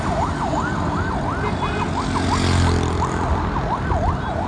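Emergency-vehicle siren in a fast yelp, wailing up and down about three times a second, over low street-traffic rumble; a vehicle's engine swells louder about halfway through.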